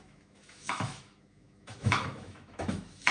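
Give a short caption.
Kitchen knife knocking on a wooden cutting board as peaches are sliced: about six sharp, irregular knocks.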